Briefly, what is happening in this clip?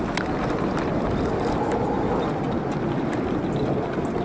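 Jeep Wrangler JKU driving slowly up a gravel trail: steady engine and tyre noise, with a few sharp clicks and knocks scattered through it.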